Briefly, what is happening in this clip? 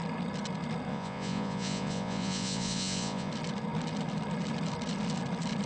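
Steady rumbling road and wind noise from a bicycle ride on a wet road, picked up by a bike-mounted action camera, with a higher hiss that comes and goes.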